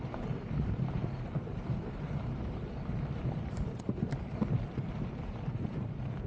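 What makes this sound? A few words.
wind noise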